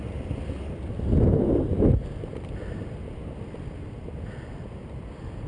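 Wind rushing over a bicycle-mounted camera's microphone while riding, a steady low rumble. About a second in, a louder gust lasts under a second and cuts off sharply.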